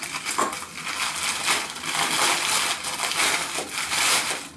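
Tissue paper crinkling and rustling as hands unfold and crumple it to unwrap a small item, a continuous crackle that dies away just before the end.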